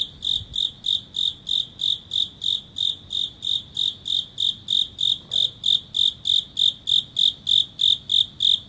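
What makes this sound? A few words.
insect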